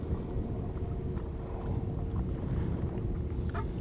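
Small boat under way: a steady low rumble of wind and water with a faint, even motor hum.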